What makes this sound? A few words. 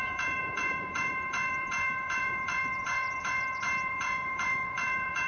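crossing bell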